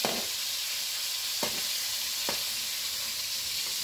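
Fish steaks sizzling steadily in hot oil in a metal wok, with three short sharp clicks in the first two and a half seconds.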